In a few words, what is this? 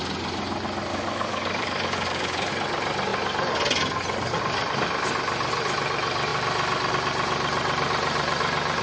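tractor engine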